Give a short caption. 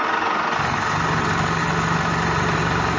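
Milling spindle of a hobby lathe-mill combo running with a steady motor whine while an end mill drills into an aluminium plate.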